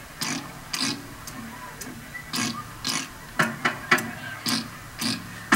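Sharp wooden clicks, spaced unevenly and some in quick twos and threes, from the traditional Vietnamese instrument ensemble about to play.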